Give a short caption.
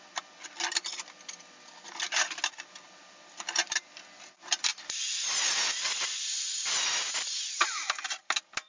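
A hammer tapping on sheet metal clamped over a bench edge.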